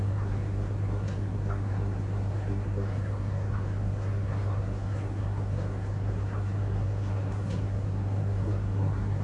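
Aquarium pump running with a steady low hum, under faint trickling water and scattered small ticks.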